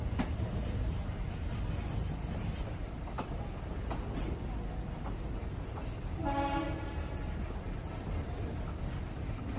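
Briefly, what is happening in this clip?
A WDM3A diesel locomotive's horn sounding over the steady noise of the train running, heard from an open coach door.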